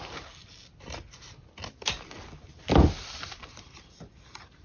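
Scissors cutting paper: a few quiet snips and a sharp click about two seconds in, then a thump about three seconds in, the loudest sound.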